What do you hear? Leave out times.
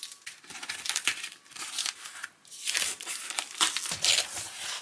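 Paper and packaging being handled in a string of crinkles, rustles and small clicks.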